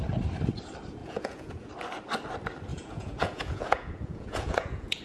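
A thump as the camera is set down on a desk, then irregular scrapes, knocks and clicks of a package being handled and opened close to the microphone.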